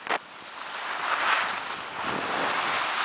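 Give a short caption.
Wind rushing over the microphone of a camera riding downhill on snow, mixed with the hiss of snow under the rider's edges.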